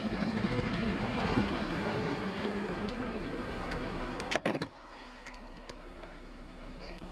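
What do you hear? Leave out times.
Car interior noise from a slow-moving car.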